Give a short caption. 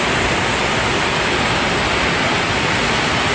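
Steady rushing noise of a flash flood: a torrent of muddy floodwater pouring down a street and sweeping cars along.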